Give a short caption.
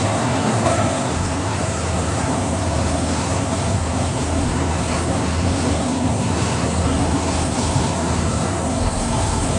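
Engine brush cutter running steadily.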